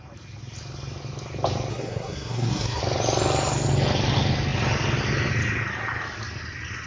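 A passing motor vehicle swells up over a couple of seconds, holds, then fades away. A single sharp click comes just before it builds.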